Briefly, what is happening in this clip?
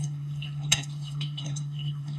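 Eating noises: scattered small clicks and taps of chopsticks against a plate of noodles, with chewing, over a steady low hum.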